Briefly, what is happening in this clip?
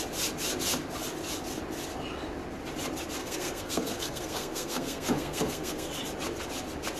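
Plastic broom bristles scrubbing back and forth across a refrigeration condenser's finned coil to clean the dust out of it.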